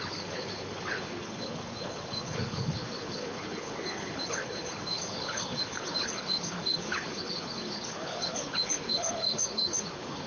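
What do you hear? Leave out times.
Carbon fishing pole being shipped back out hand over hand.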